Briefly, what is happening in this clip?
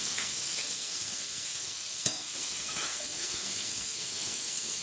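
Chopped onion, tomato and green chilli sizzling in hot oil in a wok-shaped pan, a loud, steady hiss. A few sharp clicks of the spoon against the pan as the vegetables are stirred.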